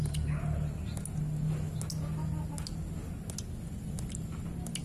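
Water drops falling one at a time into a shallow puddle, each landing with a short plop, irregularly about once or twice a second, over a steady low hum.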